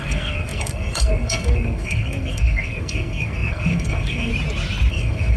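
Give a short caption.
Spoons clinking against plates during a meal.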